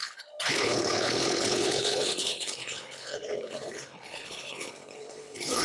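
Mitsubishi TU26 26cc two-stroke brush-cutter engine pull-started on its recoil starter, catching about half a second in and running at idle. Near the end it is throttled up, its pitch rising smoothly to a steady high rev.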